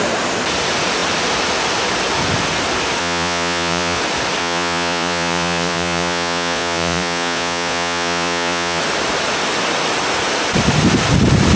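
Steady rushing hiss of surf and wind on an open beach. About ten and a half seconds in, a much louder low rumble of wind buffeting the microphone sets in.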